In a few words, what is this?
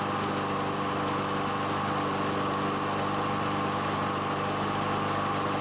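lawn mower engine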